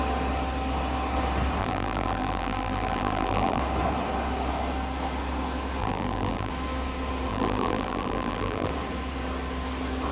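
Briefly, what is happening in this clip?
ABJZ40C diesel concrete mixer pump running steadily, its engine giving a constant low hum with steady whining tones above it while it mixes and pumps concrete.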